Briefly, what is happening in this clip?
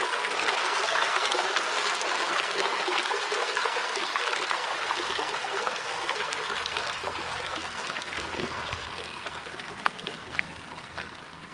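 Shallow rocky stream babbling over stones and fallen logs.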